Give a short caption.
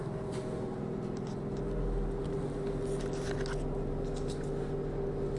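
Trolleybus running, heard from inside the passenger cabin: a steady electric hum from its drive.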